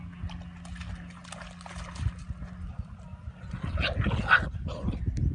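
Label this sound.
puppy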